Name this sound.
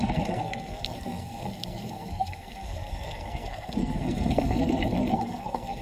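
underwater bubbles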